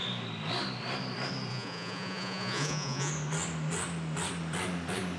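Diesel pickup engine fitted with an F5 turbo, revving, with a high turbo whistle that rises in pitch as the revs climb. In the second half come about six sharp pops or chirps in quick succession, and the whistle jumps higher.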